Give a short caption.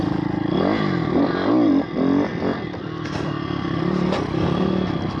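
Pit bike engine running while being ridden, its revs rising and falling as the throttle is worked.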